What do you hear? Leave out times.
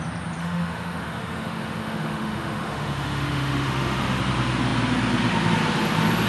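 A motor vehicle running, growing steadily louder.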